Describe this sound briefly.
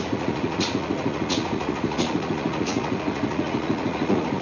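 Sawmill engine running at a steady idle, with an even pulsing note.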